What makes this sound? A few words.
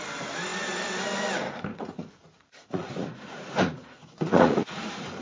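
cordless drill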